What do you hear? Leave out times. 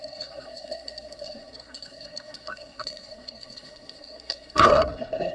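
Underwater sound picked up by a camera in its housing on a spearfisher's speargun dive.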